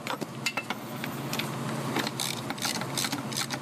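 Ratchet clicking in short, irregular strokes as a socket snugs the air-test adapter fitting into the ICP sensor port of a 6.0L Power Stroke diesel, over a steady low hum.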